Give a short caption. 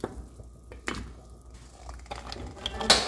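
Tomato-based cioppino broth simmering quietly, with faint bubbling and an occasional pop.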